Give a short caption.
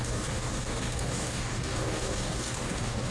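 Steady low rumble of a passenger train running, heard from inside the coach.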